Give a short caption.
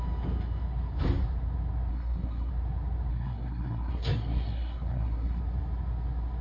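Inside a JR West 207 series motor car at rest: a steady low hum with several sharp clunks.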